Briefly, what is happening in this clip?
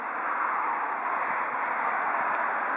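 Boeing 747-400 jet airliner on final approach, its four turbofan engines giving a steady jet rumble and whine that grows louder as it nears, with slow sweeping shifts in tone.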